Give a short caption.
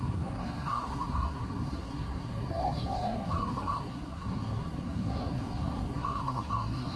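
Birds calling over and over.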